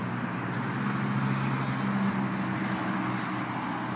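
Road traffic passing on a multi-lane road: a steady rush of tyres and engines with a low engine hum underneath.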